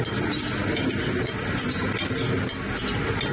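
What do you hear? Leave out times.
Small vertical form-fill-seal granule packing machine with a volumetric cup filler, running. A steady mechanical hum under rapid, uneven clicking and clacking from its moving parts as it forms, fills, seals and cuts sachets.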